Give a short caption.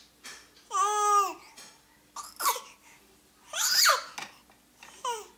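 Baby squawking.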